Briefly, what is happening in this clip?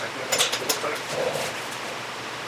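Hand tools clinking against metal as a motorcycle's rear chain adjuster is worked, in two short bursts.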